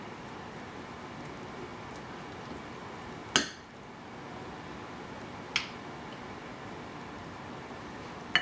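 A serving spoon knocking against a ceramic dish and plate while curry is served: four sharp clinks, the loudest about a third of the way in and two close together near the end, over a steady low hiss.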